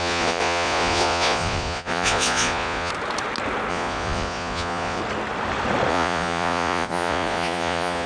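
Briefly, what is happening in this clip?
Sea waves washing onto a beach with wind on the microphone, a steady rush. Scattered small clicks and crackles come from hands handling raw tiger prawns.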